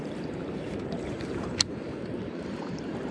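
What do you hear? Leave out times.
Steady rush of river water and wind at the bank. A few short knocks and clicks from handling the baitcasting rod and reel sit on top.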